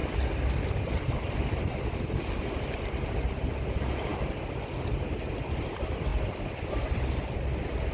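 Wind buffeting the microphone, an uneven low rumble over a steady wash of outdoor harbour noise.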